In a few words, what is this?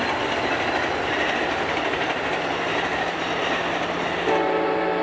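train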